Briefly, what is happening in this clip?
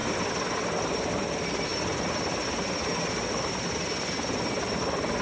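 Helicopter hovering low during a lift: a loud, steady rotor and engine noise with a thin high whine running through it.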